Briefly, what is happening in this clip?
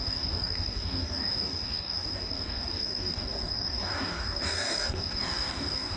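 A steady high-pitched insect drone, with short chewing and lip-smacking sounds now and then from someone eating with her fingers.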